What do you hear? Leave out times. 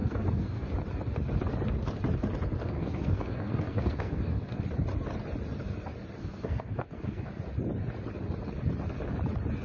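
Mountain bike descending a dirt trail at speed: steady wind noise buffeting the action camera's microphone over the rumble of knobby tyres on packed dirt, with small rattles and clicks from the bike over bumps.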